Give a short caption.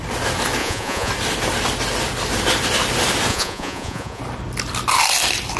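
Close-miked eating: soft chewing of a mouthful of noodles.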